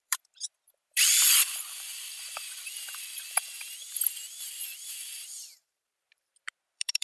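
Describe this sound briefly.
Handheld angle grinder cutting into the steel body of a motorcycle rear shock absorber, throwing sparks.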